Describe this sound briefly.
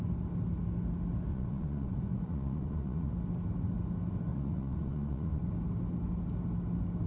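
Cabin noise inside a Boeing 737-900 descending on approach: the CFM56-7B turbofan engines and rushing airflow make a steady low drone with a constant hum.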